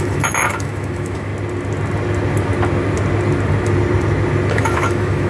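Steady electric hum of a kitchen appliance, with a short clatter about half a second in and a fainter one about four and a half seconds in.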